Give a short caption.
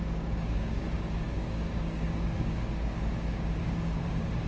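A steady low mechanical hum with a constant pitch that does not change.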